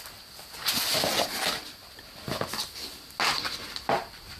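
Paper and plastic inserts of a K-pop album being handled and pulled out: a soft rustle, then two sharp taps a little under a second apart.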